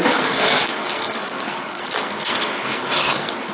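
Foil bubble-insulation liner crinkling and rustling as it is pulled out of a styrofoam shipping box. It comes in a few bursts, with sharp crackles about two seconds in.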